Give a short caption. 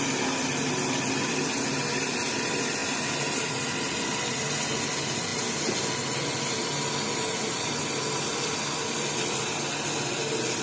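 Toilet cistern refilling through its fill valve after a flush.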